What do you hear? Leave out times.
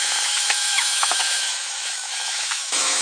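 A few short wooden knocks.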